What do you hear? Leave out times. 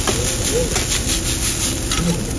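Garlic fried rice sizzling on a steel teppanyaki griddle while a spatula and a two-pronged fork chop, scrape and turn it, with frequent metal clicks and scrapes against the plate.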